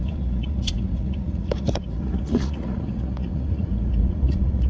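Car running, heard from inside the cabin: a steady low rumble with a few faint clicks. It cuts off suddenly near the end.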